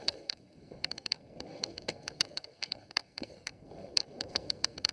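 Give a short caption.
Skis swishing through snow in repeated swells, turn after turn, with frequent sharp clicks and rattles over it, which are the loudest sounds.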